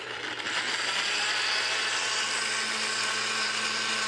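Countertop blender starting up and running steadily, pureeing chopped herbs, chilies, lime juice and water into a liquid seasoning. It comes up to speed within about a second, then holds an even motor hum under the whir of the blades churning the mixture.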